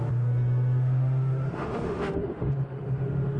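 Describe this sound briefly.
Motorcycle engine running steadily while riding.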